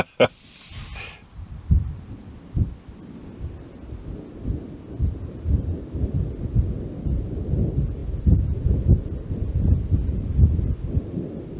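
Gusty storm wind buffeting the microphone: an irregular low rumble with uneven thumps.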